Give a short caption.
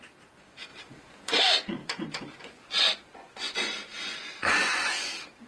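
Stifled laughter from two young men: irregular breathy puffs and wheezes with short pauses between.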